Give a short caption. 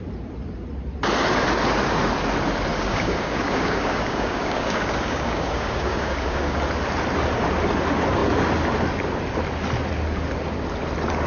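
Small sea waves washing in against a rock breakwater, with wind rumbling on the microphone.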